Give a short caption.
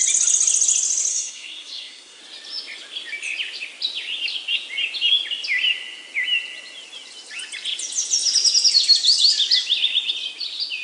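Oil sizzling steadily around vegetable fritters deep-frying in a wok.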